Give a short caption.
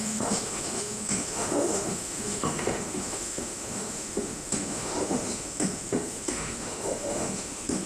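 Mustard paste sizzling in hot oil in a black kadai, with a steady high hiss. A steel spatula scrapes and clicks against the pan now and then as the paste is stirred and turned.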